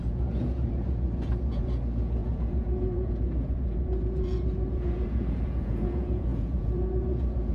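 Cog railway train running along its rack track: a steady low rumble with a humming tone that comes and goes, and a few light clicks from the running gear.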